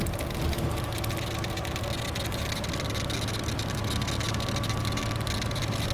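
Steady drone of an intercity coach's engine and road noise, heard from inside the passenger cabin while cruising at speed on the expressway: a low engine hum under an even hiss of tyres and wind.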